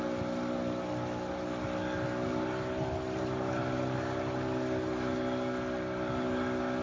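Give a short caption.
15 hp outboard motor running steadily at cruising speed, with water rushing along the hull of the small boat.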